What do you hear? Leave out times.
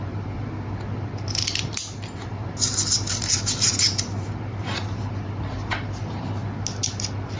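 Metal fidget spinner parts clicking and clinking against each other as they are handled and fitted together.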